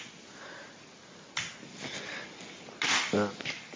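Metal crutches knocking on the floor in a few sharp separate clicks, the loudest near the end.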